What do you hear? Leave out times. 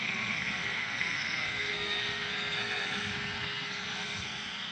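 Small jet aircraft's engines running as it taxis.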